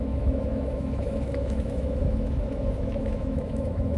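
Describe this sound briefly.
Car moving slowly, its engine and tyre rumble heard from inside the cabin.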